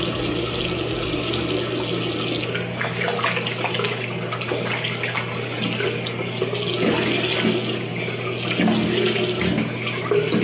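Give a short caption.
Bathroom sink tap running steadily.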